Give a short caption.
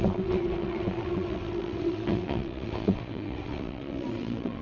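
Electric commuter train heard from inside the car, wheels clicking over rail joints and points with a steady low rumble as it slows into a station.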